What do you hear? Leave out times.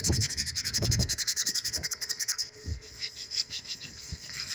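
Sandpaper held in the hand being rubbed back and forth over a white panel door's face in quick, scratchy strokes, scuff-sanding it before painting.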